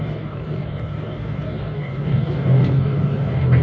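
Ride noise inside a moving bus: a steady low engine and road hum, swelling louder for about a second a little past halfway.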